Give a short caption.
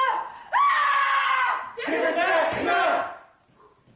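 Actors' voices crying out and screaming without words: short high cries.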